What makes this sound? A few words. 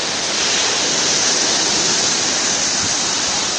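surf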